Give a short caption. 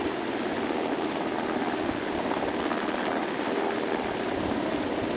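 UH-60 Black Hawk helicopter hovering overhead during a rescue hoist pickup, a steady, loud rotor and turbine noise.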